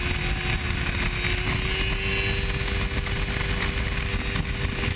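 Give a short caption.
Ultralight airplane's engine and propeller running steadily in flight.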